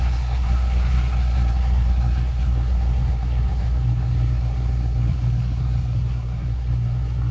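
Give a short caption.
GM LS3 6.2-litre V8 idling steadily on a cold start, with the cold-start noise that the owner cannot place between lifter tick and piston slap.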